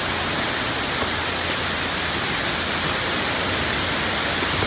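Steady, even hiss of outdoor background noise with no distinct events. It cuts off abruptly near the end.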